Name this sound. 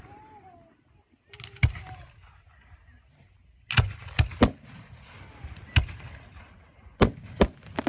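fireworks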